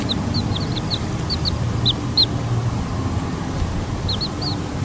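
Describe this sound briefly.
Chicks peeping: short, faint, high cheeps in quick runs of several at a time, over and over.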